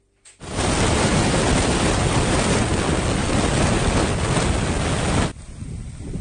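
Loud rushing wind and road noise from a car driving on a wet highway. It starts abruptly about half a second in and cuts off suddenly near the end, giving way to a quieter, uneven low rumble.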